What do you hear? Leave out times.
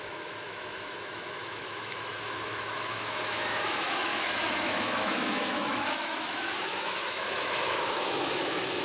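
Hughes 500 helicopter flying past in repeated passes.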